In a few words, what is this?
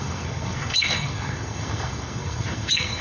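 bird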